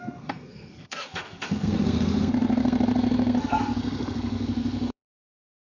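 Honda X-ADV 750's parallel-twin engine being started: a few small clicks, a brief crank about a second in, then it catches about one and a half seconds in and runs steadily at idle. It cuts off suddenly near the end.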